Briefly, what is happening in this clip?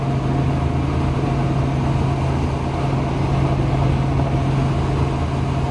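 Helicopter in cruising flight heard from inside the cabin: a steady drone of engine and rotor with a strong constant hum and a low throb underneath.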